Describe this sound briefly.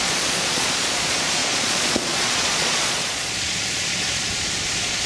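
Ornamental fountain splashing.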